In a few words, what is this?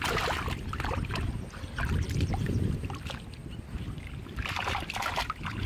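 water splashing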